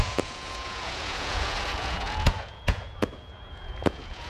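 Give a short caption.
Aerial fireworks shells bursting: an uneven run of about a dozen sharp bangs over a dense hiss of crackling, glittering stars.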